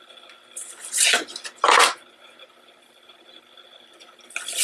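A stack of large cardstock photo cards being handled and shuffled by hand, with short paper slides and taps as a card is moved to the back of the stack. Three such sounds, the loudest about two seconds in and another near the end.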